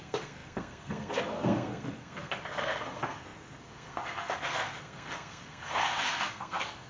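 Workshop handling sounds: scattered clicks, knocks and scraping rustles of tools and parts being picked up and moved, with one louder knock and scrape near one and a half seconds in.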